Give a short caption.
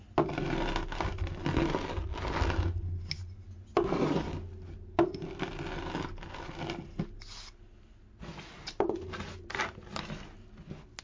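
Hands crushing, rubbing and sifting crumbly dyed gym chalk among chalk gravel and powder: irregular crunches, scrapes and crackles.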